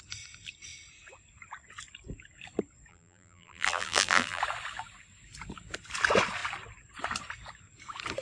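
Water sloshing and splashing as macaques swim and scramble in a pool: small drips and ripples at first, then two louder bouts of splashing about three and a half and six seconds in, with smaller splashes after.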